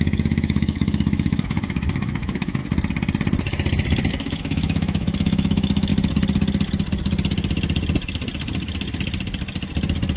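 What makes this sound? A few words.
engine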